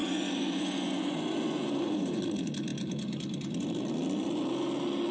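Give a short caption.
Electric motor and gears of a 1/10-scale RC rock crawler whining as it climbs over rocky dirt.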